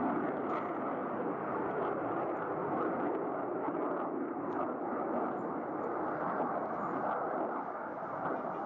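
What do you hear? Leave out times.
Twin General Electric F414 turbofans of an F/A-18F Super Hornet jet fighter, a loud, steady jet roar as it flies past.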